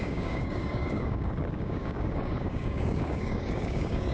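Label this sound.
go-kart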